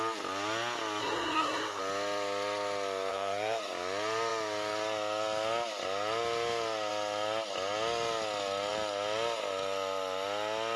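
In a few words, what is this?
chainsaw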